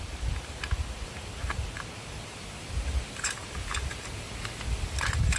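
Metal clicks and clacks of an Anderson AM-15 (AR-15-type) rifle being put back together by hand after field-stripping, as its parts are worked back into the receiver. The clicks are scattered, with a quick cluster near the end.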